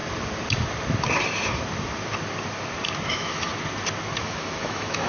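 A person eating rice and boiled chicken: chewing, and several sharp clicks of a metal spoon and chopsticks against the plate, over a steady background hiss.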